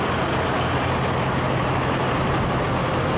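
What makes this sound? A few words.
truck engine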